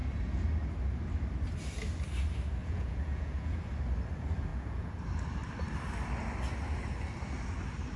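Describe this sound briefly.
Low, steady rumble of a freight train of hopper cars rolling away, mixed with wind buffeting the microphone.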